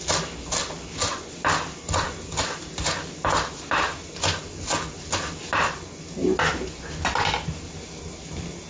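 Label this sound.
knife chopping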